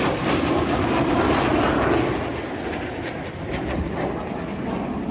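Aircraft flying past, with loud engine noise that is strongest for about the first two seconds, then eases off.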